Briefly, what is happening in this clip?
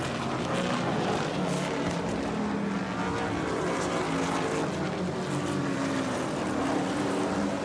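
A field of super truck race vehicles running laps on a short oval, their engines overlapping and rising and falling in pitch over and over as they pass.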